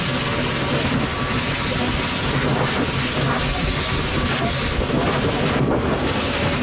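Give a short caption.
Hose-type pet blow dryer running steadily on a puppy's wet coat: a constant rush of air with a faint steady whine.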